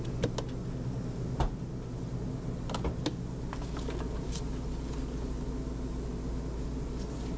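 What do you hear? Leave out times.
Steady low hum of kitchen machinery in a food trailer, with scattered clicks and clacks of tongs and plastic topping pans as toppings are picked out.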